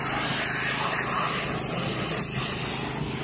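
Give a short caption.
Pressure washer running steadily, its motor and pump humming under the hiss of the high-pressure water jet blasting against stacked wooden drying trays.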